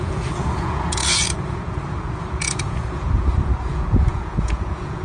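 A socket ratchet wrench clicking and scraping in short bursts as it turns the coolant temperature sensor in, followed by a few low knocks of tool handling.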